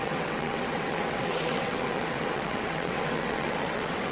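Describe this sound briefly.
A steady, even hiss with a faint hum under it and no change in level.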